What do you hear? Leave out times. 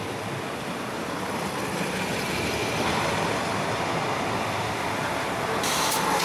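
Street ambience fading in: a steady rumble of rail and road traffic.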